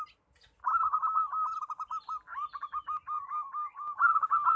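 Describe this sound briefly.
Zebra doves cooing in fast staccato trills, the calls overlapping into a near-continuous busy chorus with a few brief pauses.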